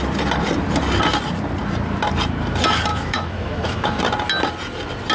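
Long metal ladle stirring and scraping thick masala in a metal cooking pot: faint, irregular clinks and scrapes of metal on metal.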